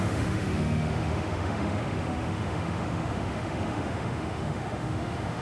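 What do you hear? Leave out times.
City street traffic: cars, trucks and buses passing.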